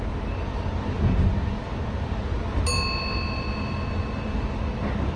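ICM electric train running on the rails, a steady low rumble heard from inside the driver's cab. About three seconds in, a single bell-like ding rings out and fades over a second or two, typical of the cab's ATB signalling bell.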